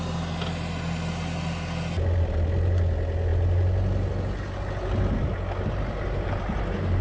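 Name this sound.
pickup truck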